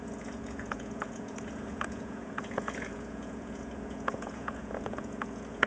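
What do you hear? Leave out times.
Wort poured gently from a plastic pitcher over a spoon onto the grain bed of a cooler mash tun: faint trickling and pattering with scattered small ticks, over a low steady hum. This is recirculation of the runnings, poured slowly so the stream does not drill a hole through the floating grain bed.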